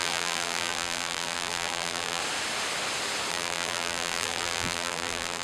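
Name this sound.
ambient noise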